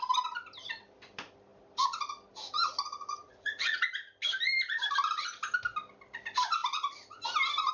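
Two women laughing hard in high-pitched squeals, in fits and bursts with short breaks to catch their breath.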